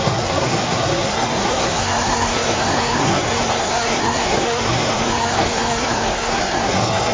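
Floodwater pouring from a dam's open spillway gates, a steady heavy rush of falling water.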